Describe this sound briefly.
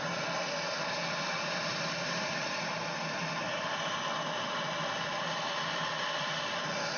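MAPP gas hand torch burning with a steady hiss, its flame held on wood in a wood stove to light it.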